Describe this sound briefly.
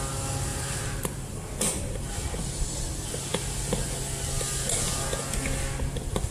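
Needle-nose pliers clicking and tapping against an electric kettle's stainless-steel base while a screw or nut is fastened inside it. There are a few scattered sharp metallic clicks.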